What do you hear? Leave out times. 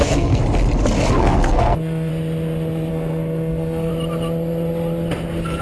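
Vehicles on the move.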